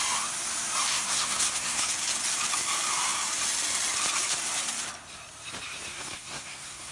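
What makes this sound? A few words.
parts washer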